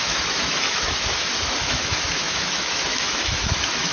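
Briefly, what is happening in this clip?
Steady rain hissing.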